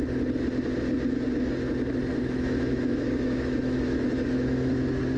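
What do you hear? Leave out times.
Triumph Daytona 955i's inline-three engine running hard at high speed, heard from the cockpit.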